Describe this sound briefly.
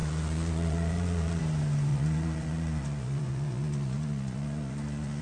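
Vehicle engine running under way, its pitch falling and rising again and again as the throttle changes.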